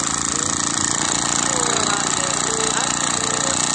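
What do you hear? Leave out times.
Märklin 4113/6 toy donkey engine, a vertical spirit-fired boiler driving a small steam engine and flywheel, running under steam with a steady hiss.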